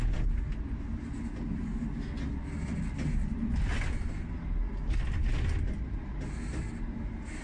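Small funicular cabin climbing its inclined track: a heavy low rumble throughout, with intermittent clicks and knocks.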